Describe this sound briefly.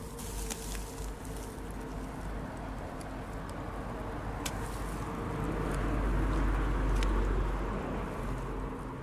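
A passing vehicle.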